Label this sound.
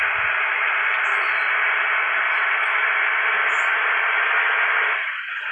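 radio static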